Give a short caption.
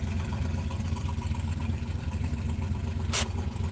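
C5 Corvette race car's V8 running steadily at low revs.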